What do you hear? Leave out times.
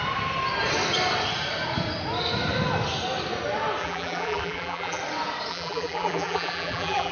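Basketball dribbled and bouncing on a hardwood gym floor during game play, with players and coaches shouting. The sound echoes in a large gym.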